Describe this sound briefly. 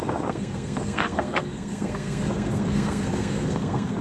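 Jet boat engine running steadily, with wind buffeting the microphone and a few short crackles.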